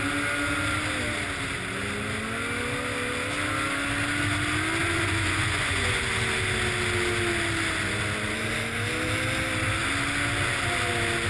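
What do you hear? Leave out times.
Snowmobile engine running hard at speed, its pitch rising and falling over and over as the throttle is opened and eased off through the trail's bends, with wind rushing over the helmet microphone.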